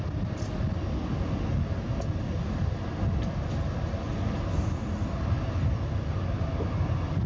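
Jet engines of a Boeing 787-8 Dreamliner running on the runway: a loud, steady low rumble with a faint thin whine over it.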